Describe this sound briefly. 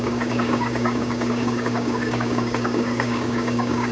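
Electric potter's wheel running with a steady hum while wet hands throw a clay wall, the wet clay and slip giving a constant fine crackle of small squelching ticks, with a few sharper clicks.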